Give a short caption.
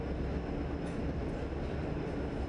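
Suburban electric multiple-unit train heard from inside the carriage while under way: a steady rumble with a constant hum, and a few isolated clicks from the wheels over the track.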